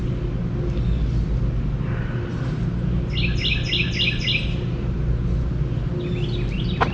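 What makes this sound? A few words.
bird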